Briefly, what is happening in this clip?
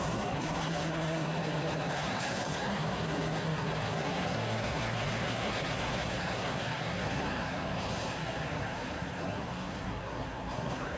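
Street traffic with trolleybuses and a truck.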